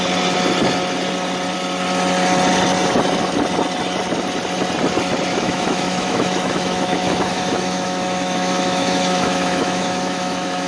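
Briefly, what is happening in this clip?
Small outboard motor running at a steady cruising speed, pushing a loaded aluminium boat, its hum holding one constant pitch throughout.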